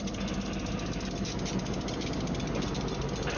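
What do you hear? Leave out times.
EMD GP38-2 diesel-electric locomotive moving slowly, its two-stroke engine running with a steady drone.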